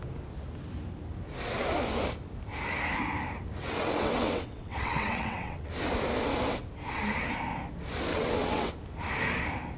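A woman's paced, audible yoga breathing: inhaling as she leans back and exhaling as she folds forward over her legs, about one breath a second. It begins about one and a half seconds in.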